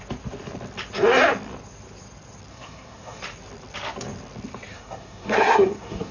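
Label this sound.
voice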